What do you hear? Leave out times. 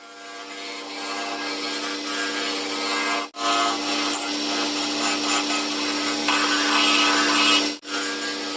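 A General wood lathe running with a steady motor hum while a turning gouge cuts into a spinning mahogany blank, a rough scraping hiss of shavings over the hum.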